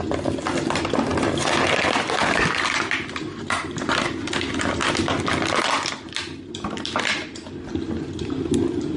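Clear plastic blister pack crinkling and crackling in a run of quick cracks and snaps as it is pried off its cardboard backing card.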